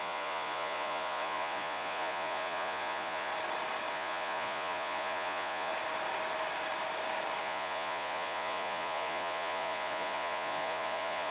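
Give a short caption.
Film projector running.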